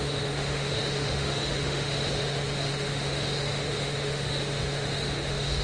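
Night insects trilling steadily on one high, unbroken note that swells slightly now and then, over a steady low hum.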